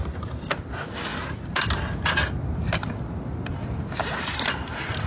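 Clicks, knocks and light clatter of a portable butane camp stove being unlatched and lifted out of its hard plastic carry case on a folding camp table, with a sharp knock about one and a half seconds in.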